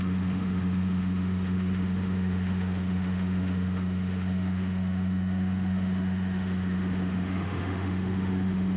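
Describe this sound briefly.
Kubota DC70 rice combine harvester running steadily under load as it cuts and threshes rice, a steady low drone from its diesel engine and machinery.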